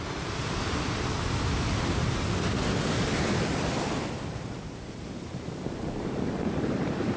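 Ocean waves with wind, a rushing noise that swells, eases off about four seconds in, then builds again.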